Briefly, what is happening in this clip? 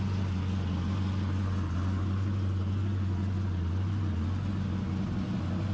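Toyota GR86-bodied race car's engine running at a steady idle during a drivetrain warm-up. It is loud and even.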